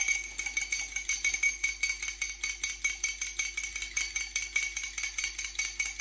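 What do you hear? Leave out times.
A metal fork beating a raw egg in a drinking glass.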